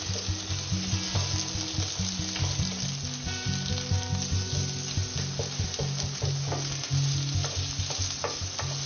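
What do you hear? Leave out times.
Sliced red onion, cherry tomatoes and garlic sizzling in oil in a frying pan while being stirred with a spatula, with a few sharp taps and scrapes of the spatula against the pan.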